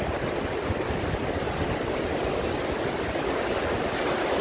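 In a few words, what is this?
ocean waves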